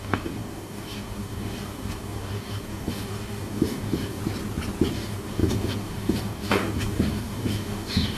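Marker pen writing on a whiteboard: short, irregular strokes and taps as a formula is written, over a steady low hum.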